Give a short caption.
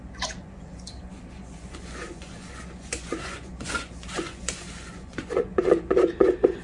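Lye solution poured from a plastic pitcher into a stainless steel pot of oils.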